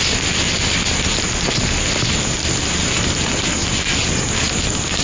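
Open fire under a grill crackling: a steady hiss dotted with many small, irregular pops.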